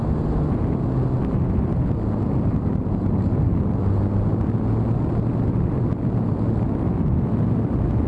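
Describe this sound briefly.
Onboard sound of a HobbyZone Super Cub RC plane's electric motor and propeller running steadily, mixed with wind rushing past the camera.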